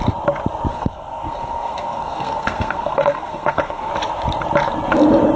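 Scissors snipping through a plastic shipping mailer and the foil-like plastic crinkling, heard as irregular sharp snips and crackles, with a brief pitched sound about four and a half seconds in, over a steady faint hum.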